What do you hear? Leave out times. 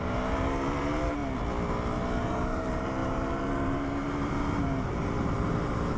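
KTM Duke motorcycle accelerating through the gears, heard from the rider's seat.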